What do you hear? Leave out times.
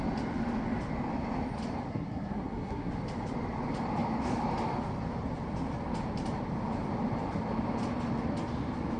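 A SkyTrain train pulling out of the station.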